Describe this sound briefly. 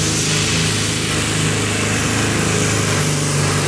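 Modified pulling tractor's engine running hard at high, steady revs, with a strong hiss over the engine note.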